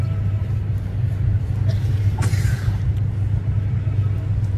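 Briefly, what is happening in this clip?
Steady low outdoor rumble, with a few faint knocks.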